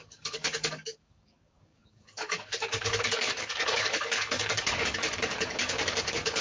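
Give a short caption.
Wire whisk beating egg yolks and oil into mayonnaise in a metal bowl: a fast run of clicks and scrapes.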